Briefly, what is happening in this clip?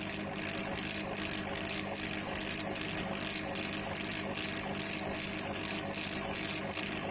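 Laser engraving machine running as it engraves a line of text into wood.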